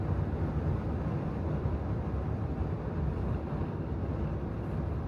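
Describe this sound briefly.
Steady driving noise of a car cruising on a highway: tyres on asphalt and rushing air, with a low engine and drivetrain hum.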